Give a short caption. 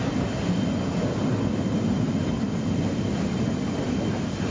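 NSW 59 class 2-8-2 steam locomotive 5917 running slowly into a station platform and coming to a stop, with steam hissing.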